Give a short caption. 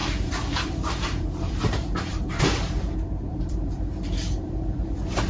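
A few scattered light knocks and clatters of someone searching through studio supplies for a paintbrush.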